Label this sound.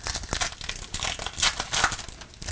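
card pack wrapper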